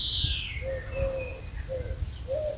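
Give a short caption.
Common swifts screaming.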